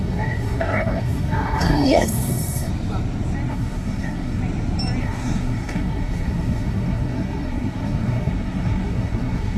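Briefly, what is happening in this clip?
Car engine idling, heard from inside the cabin: a steady low hum that holds level throughout.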